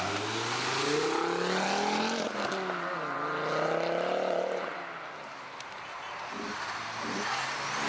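Mk2 Ford Focus RS's turbocharged five-cylinder engine accelerating hard away. Its pitch climbs, drops at a gearchange about two seconds in, then climbs again before fading. Near the end a second car's engine rises as it approaches.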